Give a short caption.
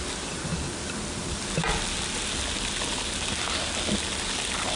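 Thick chocolate sponge batter poured in a stream into a parchment-lined square baking pan, with a soft wet crackling and small plops. Two sharp knocks.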